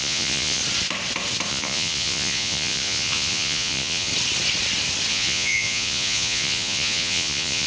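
Steady hiss and low rumble of a pot of okra soup simmering over a gas burner. A few light knocks come from a spatula stirring in the pot about a second in.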